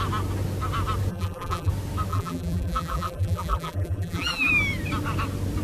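Animal calls in a marsh: short honking calls repeated in quick groups of two to four, with a single falling whistled call about four and a half seconds in, over a steady low hum.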